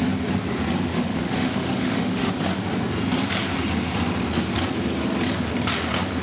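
Street traffic: motor vehicle engines running steadily, with motorcycles among them.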